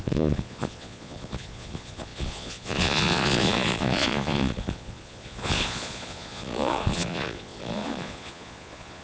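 A tent door's zipper pulled open in several strokes, the longest and loudest about three seconds in, its rasp rising and falling in pitch with the speed of the pull.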